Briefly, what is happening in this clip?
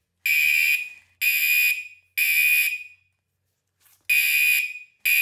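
Gentex fire alarm horn strobe sounding in the temporal-3 evacuation pattern.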